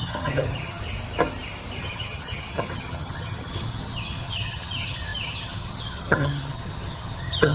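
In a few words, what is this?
songbird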